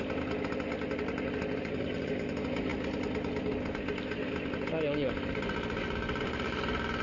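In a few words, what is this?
paramotor engine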